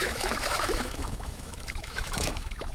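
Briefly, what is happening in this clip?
Water splashing and sloshing at a kayak's side as a hooked redfish thrashes by the landing net, over a low wind rumble on the microphone.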